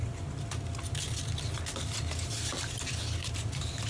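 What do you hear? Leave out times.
Scissors snipping through paper in faint, scattered cuts, with paper rustling as the strips are handled.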